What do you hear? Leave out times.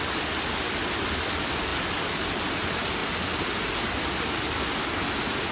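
Small garden waterfall cascading over rocks: water splashing and rushing in a steady, unbroken roar.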